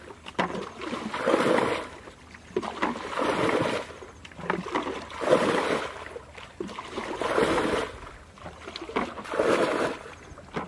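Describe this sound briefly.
Water being bailed by hand with a plastic basin.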